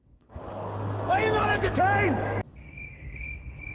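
Crickets chirping: a steady, high, pulsing trill that starts abruptly about two and a half seconds in. Before it there is a short noisy stretch with a low hum and two rising-and-falling pitched cries.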